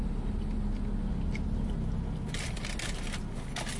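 Steady low rumble of a moving car heard inside the cabin. About two and a half seconds in, a paper takeaway bag starts rustling and crinkling.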